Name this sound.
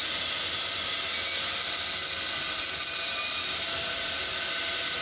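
grinding wheel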